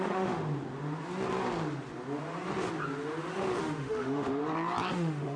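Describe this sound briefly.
Car engine revved hard.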